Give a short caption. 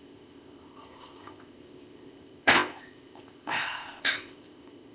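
Metal chopsticks and a spoon clinking and knocking against a stainless steel bowl and a metal tray in irregular strokes while eating, with a few louder knocks.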